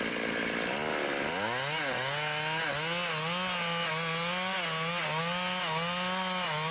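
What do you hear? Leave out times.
Stihl MS 382 two-stroke chainsaw running at full throttle, cutting the felling back cut through a durian trunk.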